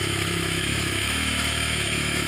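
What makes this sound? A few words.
ATV engine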